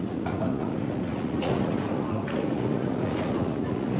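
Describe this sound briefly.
Candlepin bowling: a steady rumble of small balls rolling on wooden lanes, with several sharp wooden clacks as the tall, thin pins are struck and fall.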